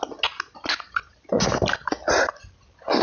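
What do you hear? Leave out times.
Close-miked chewing and wet mouth sounds of a person eating chicken noodles (mie ayam).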